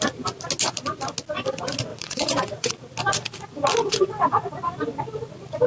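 Mirror cube turned by hand: faint, quick, irregular clicking of its plastic layers in short runs as the faces are twisted.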